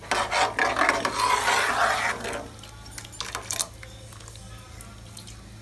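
Metal ladle scraping and stirring against the bottom and sides of a steel pot of simmering milk and rice: a rasping stir lasting about two seconds, then quieter, with a few light knocks about three and a half seconds in.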